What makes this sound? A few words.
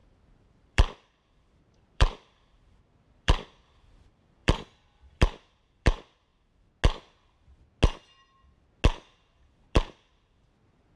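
pistol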